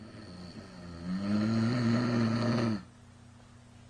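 A woman's voice acting out a snore for a read-aloud: a softer drawn-out snore, then a louder, longer one that stops abruptly about three seconds in.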